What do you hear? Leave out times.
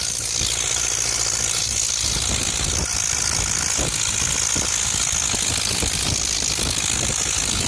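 Zetor 5718 tractor's three-cylinder diesel engine running steadily under load as it pulls a reversible plough through the soil.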